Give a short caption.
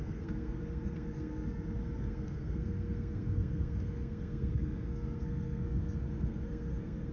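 Steady low rumble inside a Boeing 787 cabin as the airliner taxis.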